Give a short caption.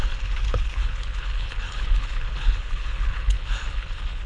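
Mountain bike ridden fast downhill on a loose dirt and gravel trail: heavy wind rumble on the GoPro Hero 4's microphone over the crackle of tyres on gravel and the bike rattling over bumps.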